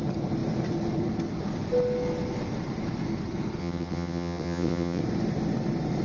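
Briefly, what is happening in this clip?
Cabin noise of a Boeing 777-200LR climbing after takeoff: a steady, loud rush of engine and airflow with a low hum.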